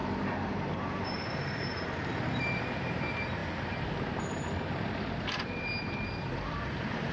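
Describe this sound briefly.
Heavy diesel construction machinery running steadily with a low engine drone.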